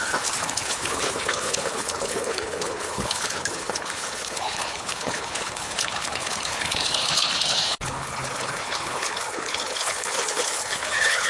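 Razor RipRider 360 drift trike rolling over rough asphalt, its plastic wheels and rear casters making a steady gritty rattle with small clicks. Children's voices call out briefly near the start and near the end.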